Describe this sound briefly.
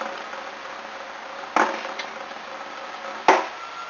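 Cannon firing a gun salute.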